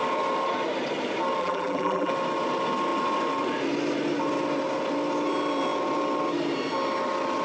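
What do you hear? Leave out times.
Air-horn sounds from RC model trucks' sound modules.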